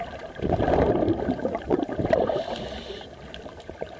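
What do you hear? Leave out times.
Underwater scuba breathing.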